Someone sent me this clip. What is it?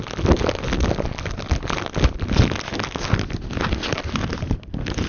Sound effects > Objects / House appliances
Plastic scratch with my hands
Scratching some plastic with my hands Recorded with Tascam Portacapture X6
scratching, plastic, scratch